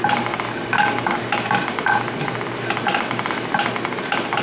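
Wooden spatula stirring coconut pieces and sesame seeds frying in ghee in a nonstick pan: irregular light scrapes and taps against the pan over a faint sizzle.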